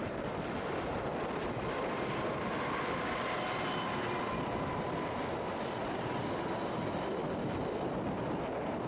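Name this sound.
freight train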